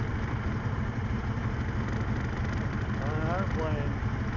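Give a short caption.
Open-cockpit biplane's piston engine and propeller running at low power as the plane rolls along the runway, with wind rushing over the cockpit.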